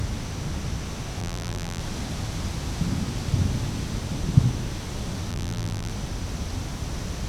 Waters Edge - Incoming Storm
This short clip starts before the rain arrives. The wind in the trees and a near constant rumble of thunder can be heard. Then there is a jet like sounding roar that kicks up just before the rain starts. Then heavy rain begins and you can hear me moving the microphone out of the rain which is blowing in. Eventually the rain blows into the garage from which I was recording too much and I stop the recording.
Washington County, Minnesota, United States, 27 August, ~19:00